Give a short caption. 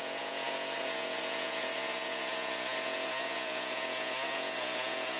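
Small two-stroke, single-cylinder, air-cooled engine of a Takyo TK-3P push-type earth auger running steadily at high speed while it drills into hard ground, with a few brief knocks.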